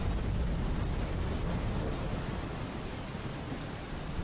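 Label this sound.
rain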